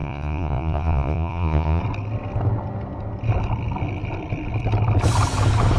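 Off-road vehicle engine running steadily while riding a dirt trail, with a louder hissing rush joining it from about five and a half seconds in.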